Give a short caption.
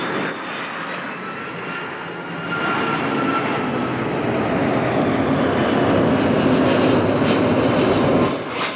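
Boeing 747-400's four Pratt & Whitney PW4056 turbofan engines spooling up, the roar building steadily louder with a high whine that rises slightly in pitch.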